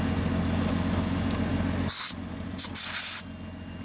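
Compressed air hissing in short bursts from a brass quick-connect coupler as a tire-inflator tool is connected to a pressurized air hose: two sharp spurts, the second longer. Before them a steady low hum runs and cuts off suddenly about two seconds in.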